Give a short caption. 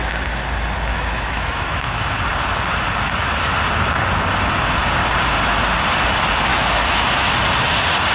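Ultras Burst wire-pull smoke grenade burning, giving off a steady hissing rush as it vents smoke.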